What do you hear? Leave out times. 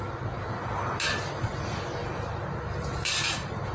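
A spatula knocking and scraping against a stainless steel mixing bowl while whipped egg whites are folded into cocoa cake batter.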